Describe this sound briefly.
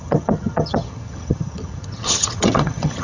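Knuckles rapping on a car's window glass.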